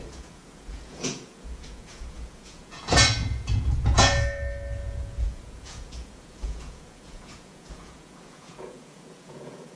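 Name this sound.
water tap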